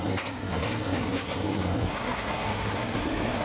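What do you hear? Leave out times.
Diesel engines of a tracked excavator and a tipper truck running, with concrete rubble crunching and clattering as it is loaded.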